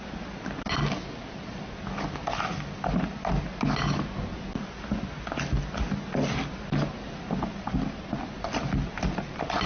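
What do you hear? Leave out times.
A spatula folding thick batter in a glass bowl: irregular soft knocks and scrapes of the spatula against the glass.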